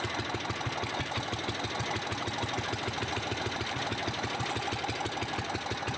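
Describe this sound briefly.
Small fishing boat's engine running steadily with a fast, even throbbing beat and a steady whine over it.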